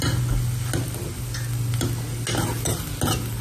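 Spatula clicking and scraping against the pan while a masala is stirred and sautéed, about six irregular sharp taps with a faint sizzle under them. A steady low hum runs underneath.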